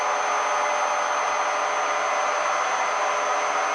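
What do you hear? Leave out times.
Hoover Quattro Powerjet AE140 washing machine on its fast spin, a loud, steady roar with several held whining tones. The drum bearings are broken.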